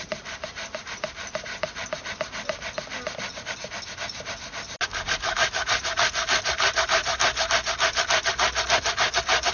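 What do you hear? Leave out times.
Metal box grater rasping as a boiled potato is rubbed up and down it over a plastic bowl, a fast, even run of scraping strokes.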